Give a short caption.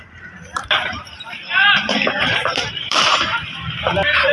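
Cricket bat striking the ball in the nets, with the ball knocking onto the concrete practice pitch: a string of sharp knocks at uneven intervals.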